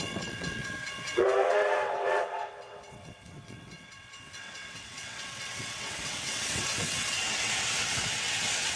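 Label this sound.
steam locomotive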